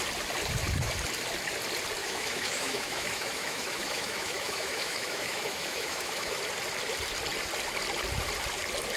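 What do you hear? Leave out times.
Small stream running steadily.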